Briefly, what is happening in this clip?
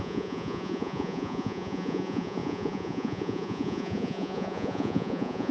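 Mountain stream rushing steadily, a low, even sound of running water.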